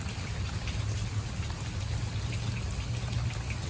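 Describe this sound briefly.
Steady rain falling on a garden bed of leaves and mulch and on wet pavement, with many small drop ticks over an even hiss and a low rumble underneath.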